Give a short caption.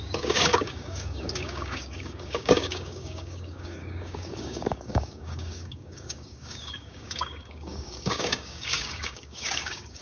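Water splashing and dripping in a stone-lined spring well (naula) as it is scooped out and cleaned.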